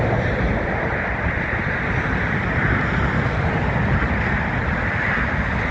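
Steady rush of airliner jet engines as aircraft taxi, mixed with wind on the microphone.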